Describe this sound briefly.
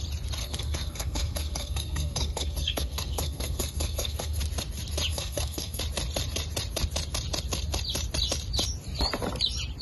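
Flour being sifted through a fine stainless-steel mesh sieve into a plastic bowl: a quiet, rapid patter of the sieve being shaken. A few louder, brief rustles break in.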